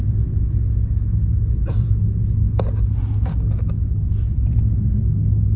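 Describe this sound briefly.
Calico cat purring steadily and deeply, close to the microphone, as it is stroked.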